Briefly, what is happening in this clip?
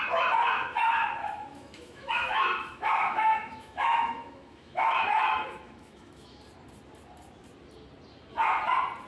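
A dog barking over and over in quick runs of two to four barks, with short pauses between the runs.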